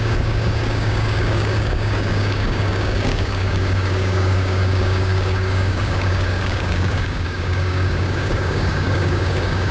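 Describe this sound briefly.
Sport motorcycle engine running under way, heard from the rider's seat over steady wind rush.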